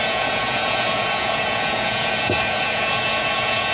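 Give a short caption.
Electric heat gun blowing steadily, a whooshing rush with a fan whine, used to soften the paraffin wax.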